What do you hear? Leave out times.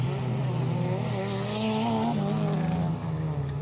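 Racing car engine revving hard around a circuit, its pitch repeatedly climbing under acceleration and dropping at gear changes and lifts.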